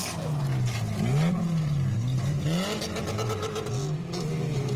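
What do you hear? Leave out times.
Several small-hatchback stock-car engines racing together on a dirt track, each revving up and down through the gears, their overlapping pitches rising and falling.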